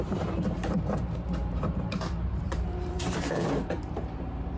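Light clicks and scraping of a screwdriver and hard plastic dashboard panels being handled, over a steady low hum, with a louder scrape about three and a half seconds in.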